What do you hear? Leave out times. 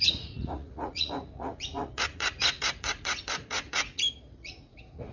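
Male Javan myna singing: rapid runs of sharp clicking and chattering notes mixed with harsh squawks, broken by short pauses.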